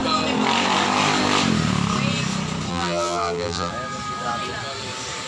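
A small motorcycle engine passing close by, its pitch dropping as it goes past about a second in.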